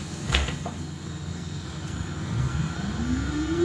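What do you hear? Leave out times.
Inside a Solaris Trolino 12 trolleybus.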